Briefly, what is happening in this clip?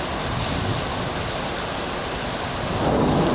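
Heavy rain falling steadily in a thunderstorm.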